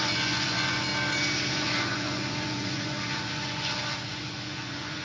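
Diesel locomotive engines of a departing Union Pacific stack train: a steady low drone with a thin whine above it, slowly fading as the train moves away.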